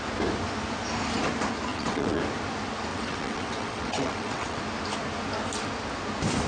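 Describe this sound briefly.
Close-up eating sounds.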